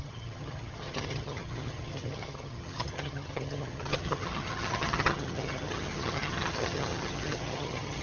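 Inside a Toyota SUV's cabin on a rough rocky track: the engine drones, uneven for the first half and then steady, under knocks and rattles from the bumpy ride, loudest around four to five seconds in.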